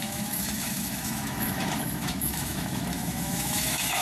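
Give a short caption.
Wacker Neuson ET65 mini excavator running steadily while its boom-mounted forestry mulcher spins and shreds shrubs and brush in a ditch.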